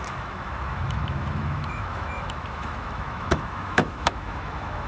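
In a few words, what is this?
car door lock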